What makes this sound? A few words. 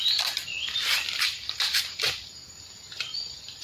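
digging tool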